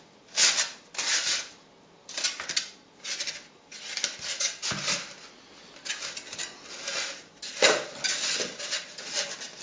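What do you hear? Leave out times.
Stiff foam nacelle sections rubbing and scraping against each other as they are handled and dry-fitted to check alignment before gluing. It comes as a long run of short scratchy bursts.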